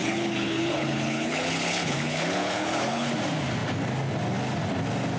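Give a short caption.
Lifted mud truck's engine revving hard as it churns through deep mud, its pitch rising and falling again and again, over the wash of mud thrown by the tyres.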